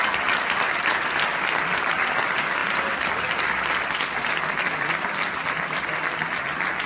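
Audience applauding, dense clapping that slowly dies down.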